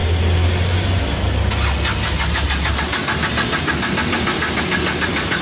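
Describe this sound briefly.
Starter cranking an Ashok Leyland Dost's diesel engine, which turns over in a rapid, even rhythm but does not catch. This is a no-start, traced to a broken wire at the cam sensor connector.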